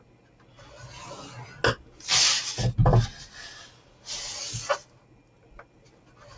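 Scoring stylus scraping down the groove of a scoreboard as cardstock is scored, in four or so short rasping strokes, with a sharp tap about one and a half seconds in.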